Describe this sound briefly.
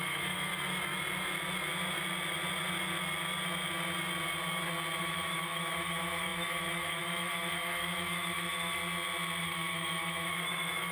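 DJI Phantom quadcopter's motors and propellers whining steadily, heard close up from the camera on the drone itself.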